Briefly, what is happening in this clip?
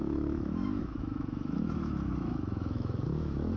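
Dirt bike engine ridden hard off-road, its pitch constantly rising and falling as the rider works the throttle and gears.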